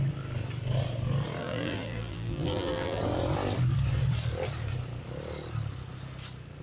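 Enduro motorcycle engines revving on a forest track, the note rising and falling, loudest about two and a half to four and a half seconds in as a bike passes close.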